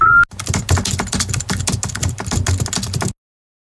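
A brief high beep, then an irregular run of sharp clicks or taps, several a second, which cuts off abruptly near the end.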